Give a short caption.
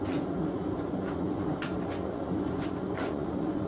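Hoover VHV680C vented tumble dryer running: a steady motor and fan hum with the drum turning, and scattered light clicks and taps from the load of mixed fabrics tumbling inside.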